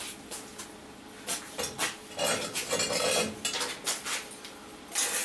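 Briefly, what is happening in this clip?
Stick (shielded metal arc) welding.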